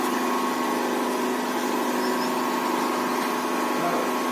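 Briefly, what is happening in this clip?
Hydraulic power pack of a brick-making machine, its electric motor and pump running with a steady hum and whine.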